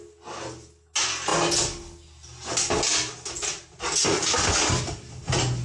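Power supply cables and gloved hands rustling, scraping and knocking against a PC case as the power supply is pushed into its bay: irregular rustles and knocks, the loudest knock near the end.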